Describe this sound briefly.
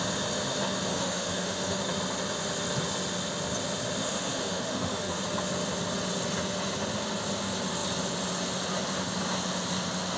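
Caterpillar D10N bulldozer's diesel engine running under load as it pushes dirt, a steady heavy drone.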